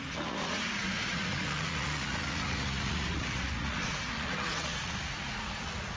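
Mercedes-Benz SLS AMG Black Series V8 driving past at low speed, its engine note falling as it goes by, followed by the twin-turbo V8 of a Mercedes-AMG GT R approaching and revving. A single sharp pop about three seconds in.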